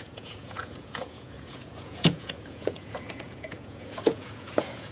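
Scattered light clicks and taps of gloved hands working the plastic electrical connectors of the ignition coils and handling the loose coils, the sharpest click a little past two seconds in.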